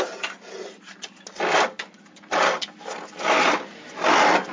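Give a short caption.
Riding-mower deck scraping and dragging across a concrete floor as it is pulled out from under the tractor.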